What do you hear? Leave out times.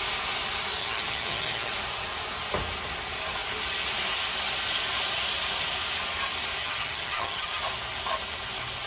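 Thinly sliced beef chuck sizzling in a hot cast-iron skillet.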